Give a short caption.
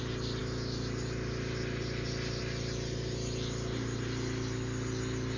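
Steady electrical hum with a stack of overtones, under the faint hiss of a handheld gas torch flame warming a brass bugle bell to soften the metal for reshaping.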